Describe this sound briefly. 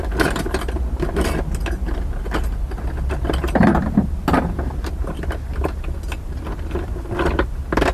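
Irregular clinks and rattles of small hard parts knocked together while someone rummages through spare parts for a replacement air-conditioner capacitor, over a steady low hum.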